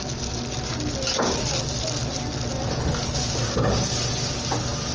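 Food frying with a faint steady sizzle, broken twice by sharp knocks, about one and a half seconds in and, louder, nearly four seconds in.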